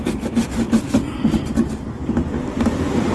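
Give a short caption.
Irregular scratching and rubbing with many small clicks: old weatherstrip rubber residue being scraped and wiped off a car door's window channel.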